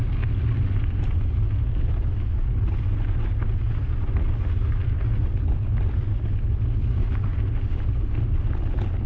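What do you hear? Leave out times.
Wind buffeting the microphone of a bike-mounted action camera while riding: a steady low rumble, with tyre and bike rattle noise over it.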